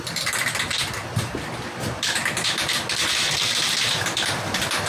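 Aerosol spray paint can being shaken, its mixing ball rattling in quick clicks: a few scattered rattles first, then a fast steady run of shaking from about two seconds in.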